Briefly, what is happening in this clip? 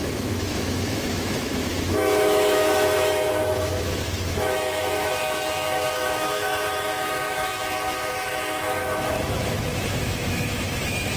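Norfolk Southern diesel locomotives leading an autorack freight train: the air horn sounds a chord in three blasts.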